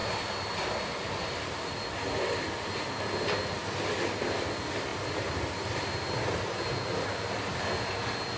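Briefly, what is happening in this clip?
Bosch BGS21X320 bagless cylinder vacuum cleaner running steadily, a high motor whine over the rush of air through the floor nozzle, with a few short knocks along the way.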